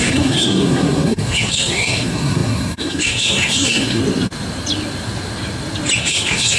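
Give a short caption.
White-cheeked starling calls.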